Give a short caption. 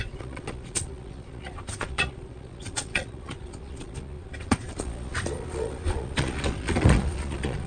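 Scattered clicks and knocks of a scooter's metal surf-rack parts and hand tools being handled.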